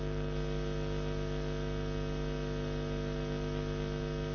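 Steady electrical mains hum with many evenly spaced overtones, unchanging in pitch and loudness.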